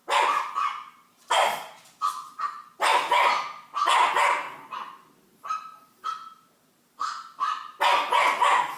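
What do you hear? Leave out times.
Pug barking at a television, sharp barks and yaps in quick runs of two or three with short pauses between, over and over.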